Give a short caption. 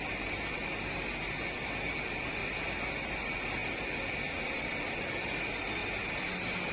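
Steady whirring drone of air-conditioner units and test machinery running on a factory production line.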